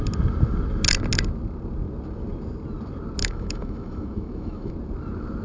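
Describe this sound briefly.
Bicycle riding over a brick sidewalk: a steady low rumble of tyres and wind on the microphone.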